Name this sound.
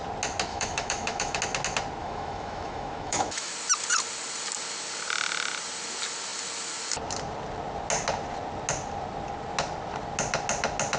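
ratchet wrench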